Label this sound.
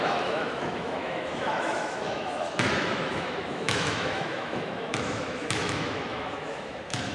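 basketball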